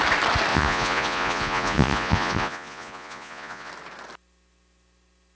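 Audience applauding, thinning out about three seconds in and then cutting off suddenly.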